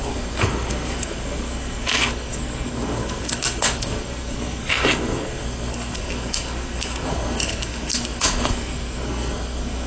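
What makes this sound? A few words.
Lego bricks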